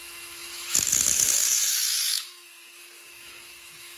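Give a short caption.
Dremel rotary tool running with a steady whine while its tungsten carbide burr grinds out a hole in a piece of heat-treated steel.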